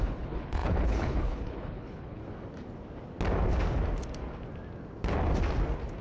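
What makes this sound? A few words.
fireworks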